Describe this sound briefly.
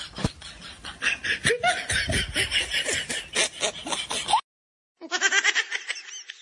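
Laughter in quick, rhythmic 'ha-ha' pulses.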